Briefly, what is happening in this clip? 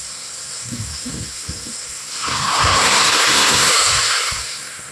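Food sizzling in a hot cooking pan.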